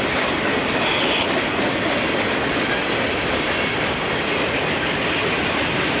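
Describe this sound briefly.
Loaded freight cars (covered hoppers, boxcars, tank cars) rolling past close by: a steady din of steel wheels on rail, with clickety-clack as the trucks cross the rail joints.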